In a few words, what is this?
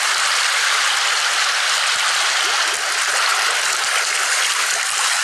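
rushing noise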